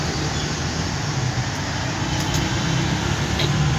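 Steady low rumble of outdoor background noise, with a few faint clicks.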